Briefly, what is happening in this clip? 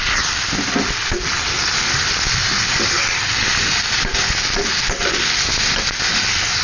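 Green beans, potato and hotdog pieces sizzling steadily in hot oil in a pan while being stirred.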